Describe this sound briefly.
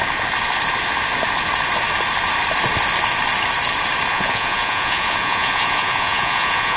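Steady muffled hiss of the sea heard underwater through a waterproof camera housing, with a thin steady tone and a few faint clicks.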